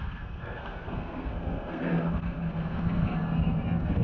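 Water sloshing and wind buffeting a camera held at the water's surface, with a steady low hum joining about halfway through.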